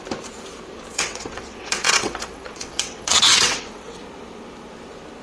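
Paper instruction card being slid and lifted against the plastic case of a Formlabs Form 3 resin tank: scattered short rustles and scrapes, the loudest a brief rustle about three seconds in.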